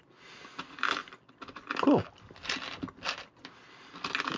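Small plastic mini gumball machine's knob being turned, clicking and rattling in several short spells as gumballs shift inside. A brief squeak slides down in pitch about two seconds in.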